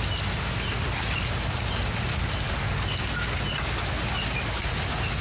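Outdoor ambience with small birds chirping briefly every second or so, and a few sharp scrapes of a cleaver shaving the skin off a pineapple.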